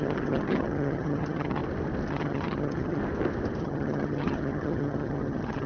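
Steady rumble of a dog-drawn rig rolling along the trail behind a running dog team, with wind on the microphone.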